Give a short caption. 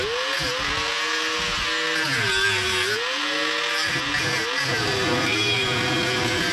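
A motor running, its pitch rising and falling unevenly several times.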